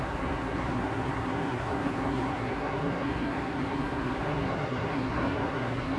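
Steady electrical hum of the running cyclotron's equipment, its RF power amplifier driving the chamber at about 250 watts and the magnet being brought up, with several steady tones over a low noise.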